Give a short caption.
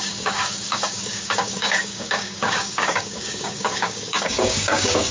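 Spatula stirring boiled potato cubes in a non-stick pan, with irregular taps and scrapes against the pan.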